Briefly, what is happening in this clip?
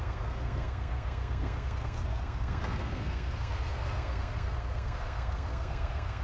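Massey Ferguson 35 tractor's three-cylinder diesel engine running steadily with a low rumble.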